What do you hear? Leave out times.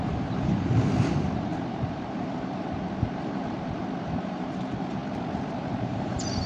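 Steady rushing background noise, like wind or distant traffic.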